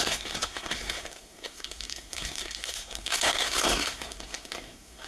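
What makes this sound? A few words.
foil wrapper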